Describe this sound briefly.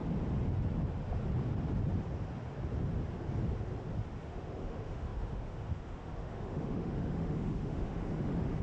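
Wind gusting on the microphone over the steady rush of surf breaking on a rocky shore.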